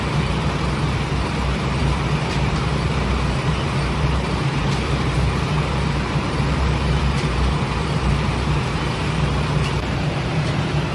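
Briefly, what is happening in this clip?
Steady drone of bakery machinery: a low hum under a broad rushing noise, with no break or change, typical of a gas-fired flatbread oven and its fans running.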